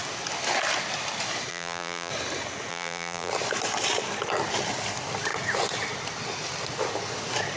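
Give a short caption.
Dry leaves crackling and rustling in a few short scattered bursts.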